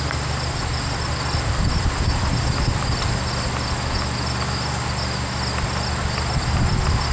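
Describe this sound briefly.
Steady insect chirping, a constant pulsing high drone, over a faint low hum, with wind buffeting the microphone now and then.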